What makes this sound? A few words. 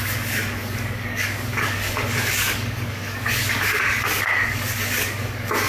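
room tone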